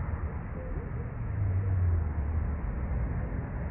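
Outdoor city ambience: a steady low rumble, typical of distant traffic, that swells for about a second in the middle.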